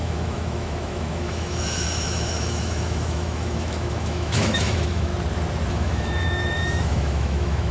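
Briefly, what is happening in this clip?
Train wheels squealing against the rails.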